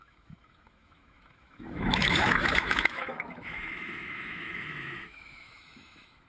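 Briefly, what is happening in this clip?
Scuba diver breathing through a regulator.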